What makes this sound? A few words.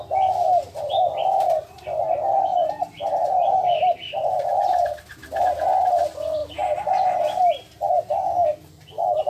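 bird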